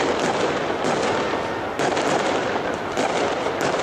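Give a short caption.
Fireworks display.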